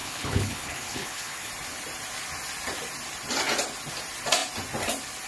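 Chicken, leek and onion frying in a pan with a steady sizzle, broken by a few short clattering knocks of a utensil or cookware a little past the middle.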